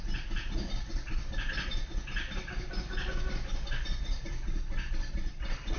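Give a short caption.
Swapped-in Ford 3.0 L V6 from a 2006 Fusion idling roughly and unevenly at around 1000 rpm on one of its first starts, not running well. The owner puts the rough running down to old, bad gas and to the engine computer still relearning after the swap.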